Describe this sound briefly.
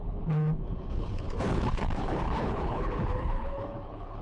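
Car horn sounded in three short blasts over steady engine and road noise.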